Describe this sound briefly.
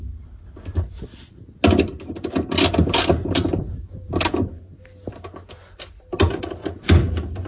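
Small ratchet wrench clicking in short, irregular runs as the nuts holding a fuel pump assembly to the fuel tank are tightened. Between the runs there are scattered knocks of metal parts being handled.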